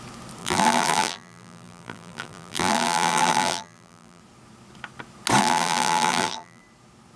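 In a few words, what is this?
vacuum pump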